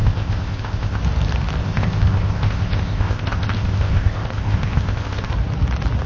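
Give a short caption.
Steady rain pattering, a dense crackle over a low rumble.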